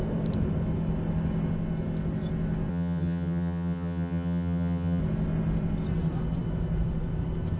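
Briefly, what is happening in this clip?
Boeing 737-800's CFM56-7B jet engines heard from inside the cabin while taxiing: a steady hum and rush with several held tones.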